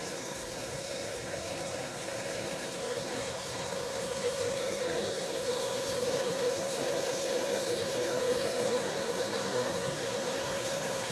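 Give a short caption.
Blown-film extrusion line for biodegradable film running.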